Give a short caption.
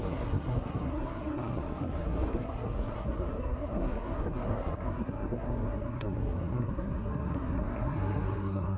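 Ride noise on a RadRunner electric bike moving along a busy street: a steady low rumble with a constant whine, and road traffic passing.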